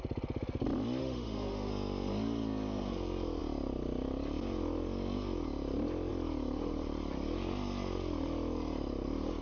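Dirt bike engine idling with a steady beat, then from about a second in revved up and down repeatedly under the throttle, its pitch rising and falling over and over.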